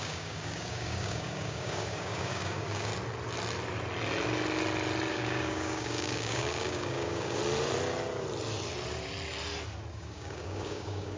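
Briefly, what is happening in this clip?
Several full-size pickup truck engines revving hard and falling back again and again as the trucks ram each other.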